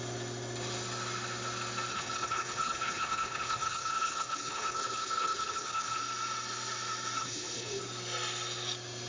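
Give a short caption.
Bandsaw running steadily while its blade cuts a tenon cheek into a wooden workbench stretcher.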